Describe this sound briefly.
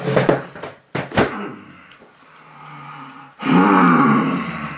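A man laughing and hollering in excitement.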